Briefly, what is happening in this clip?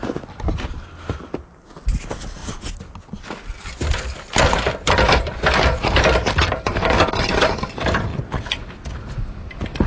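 Footsteps tramping through fresh snow at a steady walking pace.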